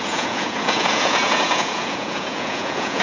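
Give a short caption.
Freight train's cars rolling past, their steel wheels clattering across the rail diamond in a regular clickety-clack.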